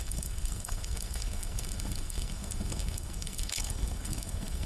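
Scrap-lumber fire crackling, with many small sharp snaps and one loud pop about three and a half seconds in.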